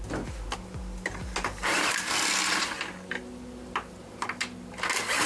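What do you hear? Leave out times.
Cordless driver with a 12 mm socket whirring in three short bursts as it spins loose the intake manifold's bolts and nuts, with light metallic clicks of the socket and tools between the bursts.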